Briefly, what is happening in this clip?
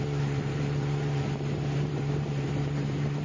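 Small motorboat's engine running at a steady cruising speed, an even drone with no change in pitch, over the rush of water along the hull.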